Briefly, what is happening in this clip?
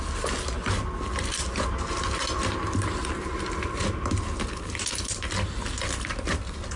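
Slime being handled.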